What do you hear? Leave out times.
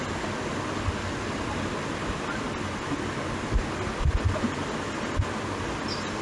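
Steady low hiss of room tone with scattered soft low thumps and bumps from handling things close to the microphone.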